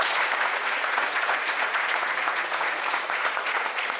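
Applause: many hands clapping together in a dense, steady patter that thins slightly near the end.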